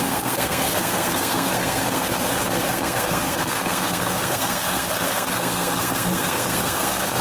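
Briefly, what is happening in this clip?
Steady rain, a faint even hiss.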